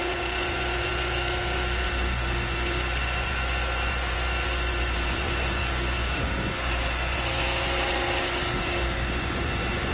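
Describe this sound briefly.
Align T-Rex 600ESP electric RC helicopter in flight, heard from a camera mounted on it: a steady high motor and gear whine and a lower hum over a strong low rumble of rotor wash and wind on the microphone, holding nearly the same pitch throughout.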